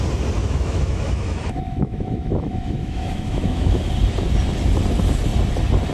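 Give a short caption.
Train running past a railway level crossing.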